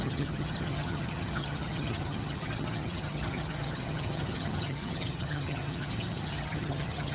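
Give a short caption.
Water running steadily from a tap at the base of a stainless steel water tank.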